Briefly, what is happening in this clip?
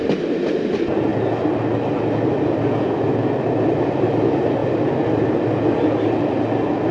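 A passenger train hauled by Class 20 diesel locomotives running along the line.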